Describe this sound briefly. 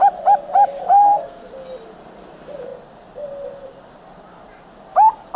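Zebra dove (Bangkok perkutut) singing.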